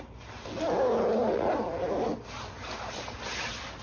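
The front zipper of a quilted nylon puffer jacket (Temteq Trillium) being pulled up from hem to collar, one rasping zip of about a second and a half, followed by quieter rustling of the jacket's fabric.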